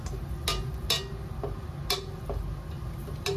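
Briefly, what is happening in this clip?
Cashew nuts frying in hot ghee in a stainless steel pot, a faint sizzle under a low steady hum.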